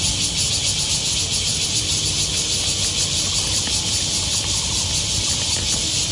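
Cicadas buzzing: a steady, high-pitched insect drone with a fast pulsing throb.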